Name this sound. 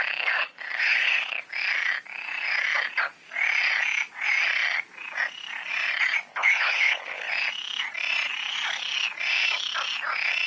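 frog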